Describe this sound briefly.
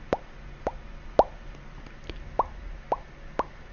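Close-miked ASMR mouth sounds.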